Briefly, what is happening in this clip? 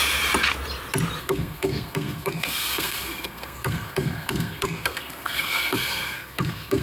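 A light wooden mallet striking the wooden handle of a Stryi carving gouge, driving the blade into a timber beam.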